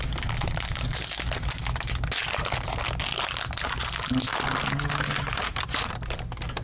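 Foil trading-card pack wrapper crinkling and crackling as it is torn open and handled, with irregular small clicks of cardboard cards; busiest in the middle of the stretch.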